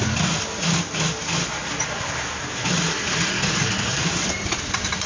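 JUKI industrial sewing machine running and stitching through the bag's layers, its motor hum starting and stopping in short runs.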